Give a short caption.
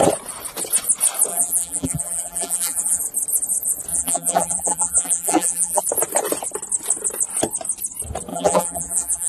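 A brood of newly hatched chicks peeping without pause in a high, rapid chorus, with a few dull knocks from the plastic brooder box being handled.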